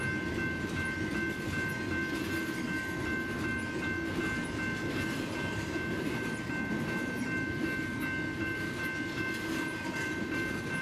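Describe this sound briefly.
Double-stack container freight train rolling steadily past: a continuous rumble and clatter of steel wheels on rail. Several steady high ringing tones hold over it throughout.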